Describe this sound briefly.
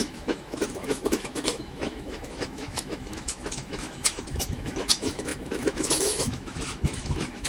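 Bamboo shoots having their husks peeled off by hand: a run of sharp clicks, crackles and tearing of the fibrous sheaths.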